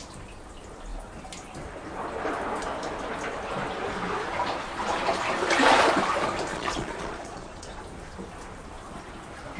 Coz-pors, Trégastel, France - Burping Water under a small cave [Coz-pors]
Les vagues font bloupbloup dans une petite cavité sous un rocher.
The waves are glougloubin a small cavity under a rock.
April 2019.
/Zoom h5 internal xy mic